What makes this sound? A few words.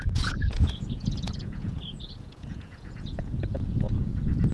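drill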